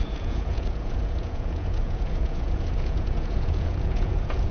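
Car driving along a dirt road, heard from inside the cabin: a steady low rumble of engine and tyres.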